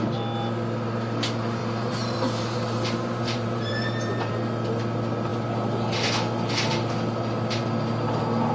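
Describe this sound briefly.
Interior of a Solaris Urbino 18 III Hybrid articulated bus driving at steady speed: a constant hum from the drivetrain over road noise. A few brief clicks and rattles come from the cabin.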